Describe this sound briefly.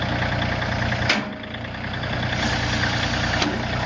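John Deere 3025E compact tractor's Yanmar three-cylinder diesel running steadily.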